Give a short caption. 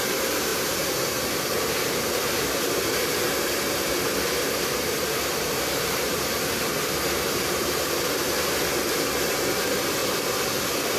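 Handheld hair dryer running steadily, blowing over a customer's freshly cut short hair.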